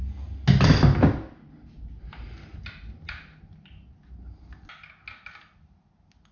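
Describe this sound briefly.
Hand socket ratchet clicking in short runs as a nut or bolt is worked.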